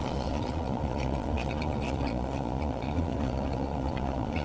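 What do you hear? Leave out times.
Steady low rumble inside a car's cabin, with a few faint ticks.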